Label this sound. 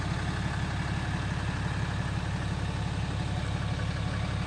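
truck engine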